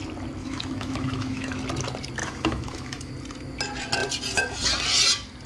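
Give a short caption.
Metal ladle stirring and clinking in a stainless steel pot of harira soup while a flour-and-tomato thickening mixture is poured in from a bowl.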